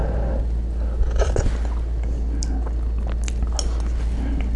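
Mouth noises of a man tasting gravy off a spoon: faint smacking and small clicks of the lips and tongue, with a sharper click near the end, picked up close by a clip-on microphone.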